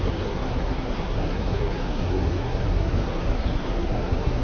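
Steady rush of shallow creek water flowing over rocks, with a low wind rumble on the microphone.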